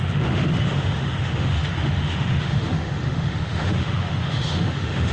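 Keikyu 1000 series electric train running on the rail, heard from inside the driver's cab: a steady low rumble of wheels and running gear.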